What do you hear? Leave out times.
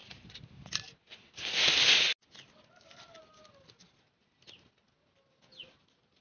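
Dry bay leaves and a plastic bag being handled, with small clicks and rustles as whole spices and leaves go into a steel bowl.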